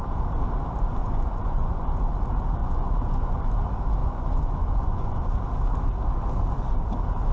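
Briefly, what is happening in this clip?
Steady rumble of a car driving along a paved road: tyre and wind noise, heavy in the low end and unchanging throughout.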